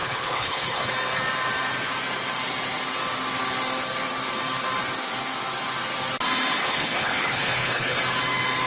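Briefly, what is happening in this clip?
A 10 hp electric chainsaw mill running its chain through a pine log: a steady, loud cutting noise with a motor and chain whine.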